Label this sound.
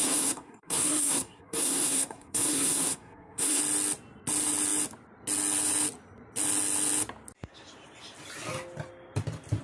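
spot welder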